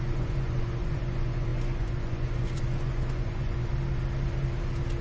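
Steady low mechanical hum with a constant tone held over it.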